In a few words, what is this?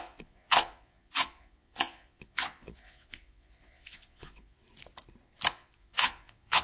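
slime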